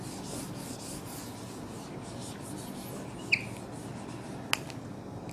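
Wooden-backed duster rubbing across a whiteboard, faint repeated scrubbing strokes as the drawing is wiped off, with a brief squeak near the middle and a single click about four and a half seconds in.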